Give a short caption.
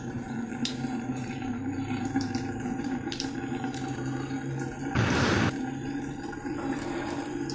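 Water running from a tap into a sink.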